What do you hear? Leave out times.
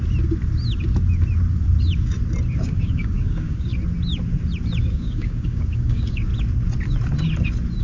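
Young pullets, about eight weeks old, clucking and peeping in many short, high calls in quick succession, over a steady low rumble.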